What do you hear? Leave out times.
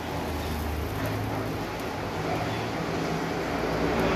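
Steady low engine drone with a hum, slowly growing louder.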